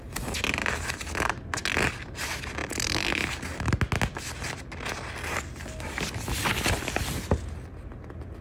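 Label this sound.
paper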